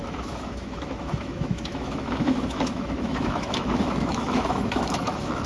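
Small wheels of a hand trolley and a pull cart rolling over asphalt, a steady rattle with scattered clicks and knocks that come more often in the second half.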